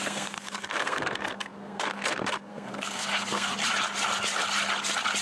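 Dry fishing bait poured out of a crinkling plastic bait bag into a plastic bowl, with crackling and rustling; after a short pause about two and a half seconds in, hands mix and rub the bait in the bowl with a steady rustle.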